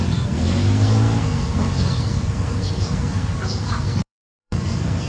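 Eurasian tree sparrows giving short, scattered high chirps over a steady low motor hum. The sound drops out completely for about half a second around four seconds in.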